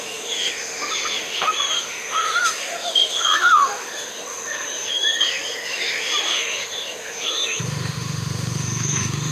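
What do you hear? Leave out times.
Outdoor dusk ambience: faint, distant children's voices with a steady high insect tone.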